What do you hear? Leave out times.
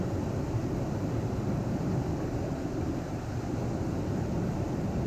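Small waterfall rushing over a rock ledge into a pool: a steady, loud wash of churning white water, heard from just above the water surface.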